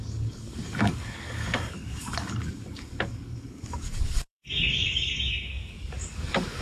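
Birds calling in a quiet swamp, with scattered sharp clicks and knocks from fishing tackle being handled in a small boat. A bird's rapid repeated call comes in about halfway through, and fast high chirping starts near the end.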